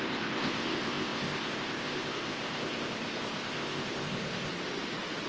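Flowing water rushing steadily: an even, unbroken hiss.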